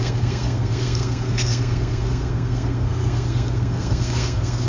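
A steady low machine hum, with a single light click about one and a half seconds in as the spark plug and feeler gauge are handled.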